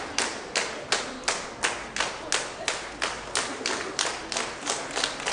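Audience clapping in unison, a steady beat of about three claps a second that turns quicker and less even near the end.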